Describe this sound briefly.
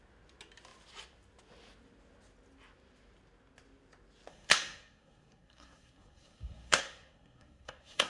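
Irregular clicks, snaps and knocks from a bicycle wheel and tyre being worked by hand during a fast tyre change.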